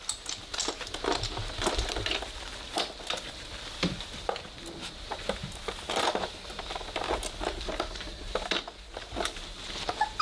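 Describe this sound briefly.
Three-week-old Weimaraner puppies play-fighting, giving high, squeaky puppy growls and whimpers in quick pulsing bouts.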